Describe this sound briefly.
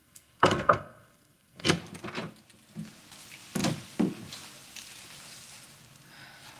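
Door thuds and clunks.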